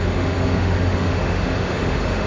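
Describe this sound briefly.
Diesel engines of a Taiwan Railway DR3100-series diesel multiple unit running with a steady low hum as the train pulls out of the station.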